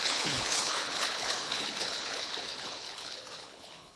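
An audience applauding, a dense patter of many hands clapping that fades away gradually over a few seconds.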